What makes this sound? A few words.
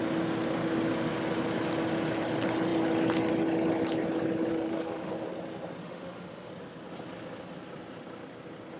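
engine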